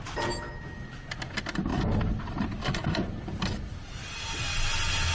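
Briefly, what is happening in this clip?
Small wooden mailbox door being opened and shut by hand: a few sharp clicks and knocks from the door and its brass latch.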